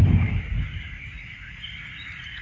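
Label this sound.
insects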